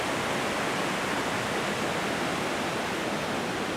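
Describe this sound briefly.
Steady rushing of a mountain river in white water.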